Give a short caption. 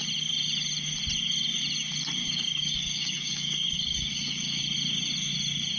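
A steady, pulsing chorus of insects trilling in several high pitches.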